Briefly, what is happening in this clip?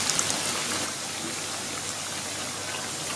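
Cornstarch-coated potato sticks going into hot oil in a wok.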